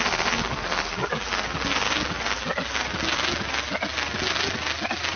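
MagnaGuard droids' electrostaffs spinning as the droids advance: a quick, even rhythm of crackling ticks with a whoosh about every second or so.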